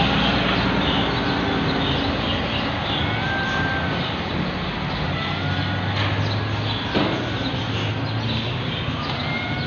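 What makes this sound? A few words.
traffic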